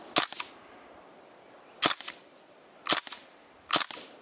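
Panther Arms DPMS CO2-powered BB rifle firing single shots in semi-auto mode: four sharp pops roughly a second apart.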